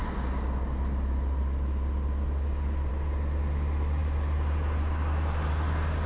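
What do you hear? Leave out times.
Engine and road noise heard from inside a moving car's cabin: a steady low drone, with a broad rush of noise swelling and fading several times.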